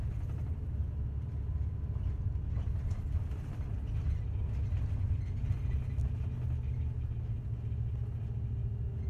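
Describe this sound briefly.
Route bus engine and road noise heard from inside the cabin: a steady low rumble, with a few light clicks now and then.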